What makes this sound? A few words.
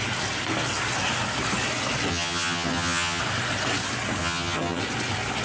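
frying food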